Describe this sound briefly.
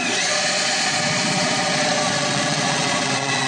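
Cordless drill cutting a hole through a trailer floor.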